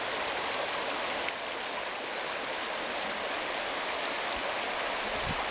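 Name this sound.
creek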